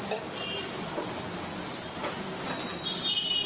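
Steady traffic noise from the road, with a high-pitched squeal starting about two and a half seconds in.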